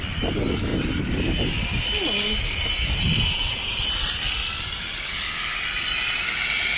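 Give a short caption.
Electric shearing handpiece running as it clips through an alpaca's fleece, a steady high-pitched whir.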